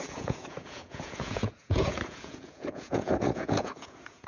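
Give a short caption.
Cardboard shipping box being pried open by hand.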